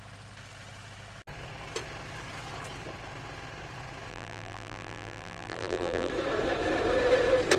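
Skid steer engine running, heard from inside the cab, steady at first and then growing louder about six seconds in as the machine works a bucket load of frozen dirt chunks.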